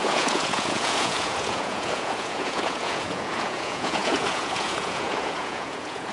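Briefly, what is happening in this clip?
Sea waves washing and splashing against a concrete pier's edge.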